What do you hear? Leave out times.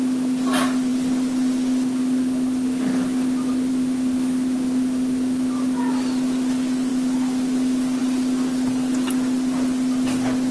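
A steady low hum at a single pitch, with a few faint, short taps scattered through it.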